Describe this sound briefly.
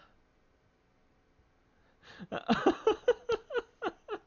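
A person's exasperated sigh.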